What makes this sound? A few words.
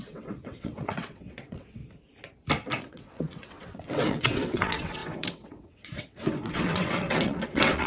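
ball-track toy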